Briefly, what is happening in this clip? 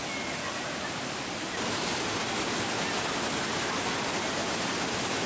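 Steady loud rush of Leimaram Waterfall's falling water.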